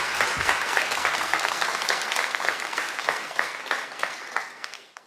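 Audience applauding, a dense steady clatter of many hands that fades out near the end.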